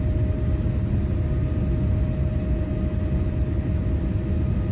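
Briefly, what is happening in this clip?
Boeing 787-8 jet airliner heard from inside the cabin.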